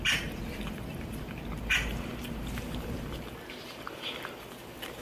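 Cat licking a lickable treat from a squeeze tube, making faint, small wet licking clicks. Two short, sharper sounds stand out, one just after the start and one about two seconds in.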